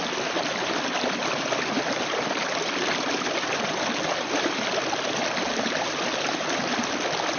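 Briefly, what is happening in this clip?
Shallow, rocky stream rushing and splashing over and between mossy boulders in small cascades, a steady, even water noise.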